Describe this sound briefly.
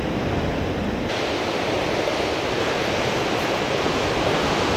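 Steady rushing noise of sea surf mixed with wind on the microphone.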